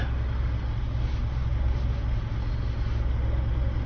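Steady low hum inside a stationary car's cabin.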